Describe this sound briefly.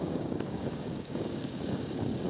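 Motorcycle riding steadily along a road: wind buffeting the microphone over the rush of the ride.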